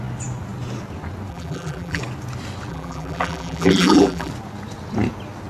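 Wild boar calling: one loud call about four seconds in, then a shorter, quieter one about a second later.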